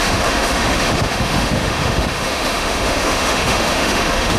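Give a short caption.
Empty coal hopper cars of a Union Pacific freight train rolling past, their wheels clacking steadily over the rail joints amid a continuous rattle of the cars.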